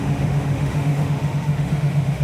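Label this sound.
car engine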